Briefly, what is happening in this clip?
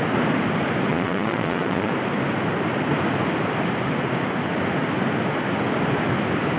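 River water flowing, a steady, even rushing without breaks.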